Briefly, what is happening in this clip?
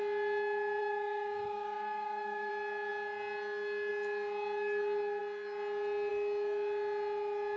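Sentry 16V2T-B outdoor warning siren sounding a loud, steady tone on its automatic weekly timer test. The pitch holds level, with only slight swells in loudness.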